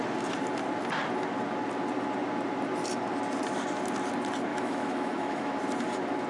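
Electrical tape being handled and wrapped around wire nuts, giving light clicks and one sharper crackle about a second in, over a steady background hum with several held tones.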